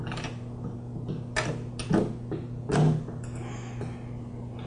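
A few light metal clicks and knocks as an air compressor's valve head and valve plate assembly, bolts pushed through it, is set down and seated onto the pump cylinder; the loudest knock comes about three seconds in.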